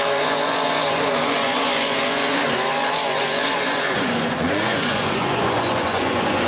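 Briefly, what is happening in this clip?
Big-block V8 of a rear-engined Ford F250 mega mud truck running hard under throttle, its pitch rising and falling as it is revved.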